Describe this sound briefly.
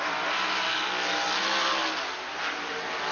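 Race car engines running on a dirt oval track, several engine notes rising and falling in pitch as the cars circle.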